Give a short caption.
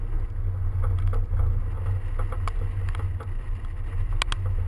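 A BMW 335d driving over packed snow, heard through a microphone on the outside of the car: heavy wind rumble on the microphone with road and tyre noise and scattered crackles from the snow.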